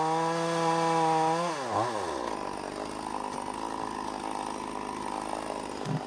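Vintage two-stroke chainsaw at full throttle bucking a log: a steady high engine note whose revs drop sharply about one and a half seconds in as it works through the wood, followed by a rougher, noisier cutting sound, with a few short knocks near the end.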